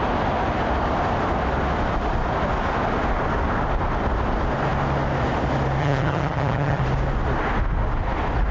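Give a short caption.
Airbus A350's Rolls-Royce Trent XWB jet engines running as the airliner taxis onto the runway.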